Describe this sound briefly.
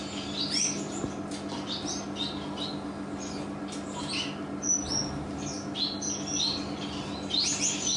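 Small aviary finches chirping: many short, high peeps and twitters, over a faint steady low hum.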